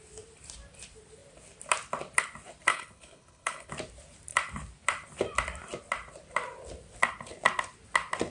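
Gloved fingers pressing and patting damp white plaster mix into a clear plastic mould tray, with faint irregular clicks, taps and rustles of glove and plastic.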